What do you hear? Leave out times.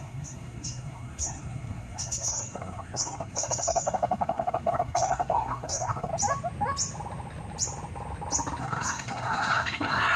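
White-breasted waterhen calling.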